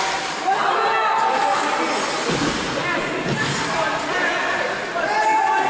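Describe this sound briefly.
Ice hockey game in an indoor rink: indistinct shouting and voices of players and spectators, with sharp knocks of puck and sticks against the boards.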